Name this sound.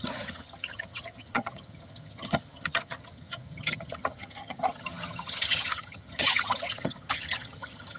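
water splash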